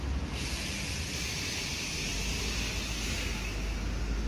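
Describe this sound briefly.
City street traffic: a steady low rumble of vehicles.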